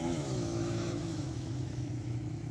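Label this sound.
turboprop aircraft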